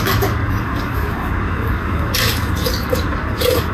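Milk poured from a carton into a glass blender jug, with two short splashy bursts in the second half, over a steady low hum.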